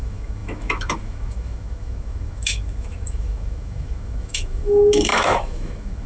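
Fabric being handled by hand: scattered soft clicks and rustling, with a short, louder rustle about five and a half seconds in.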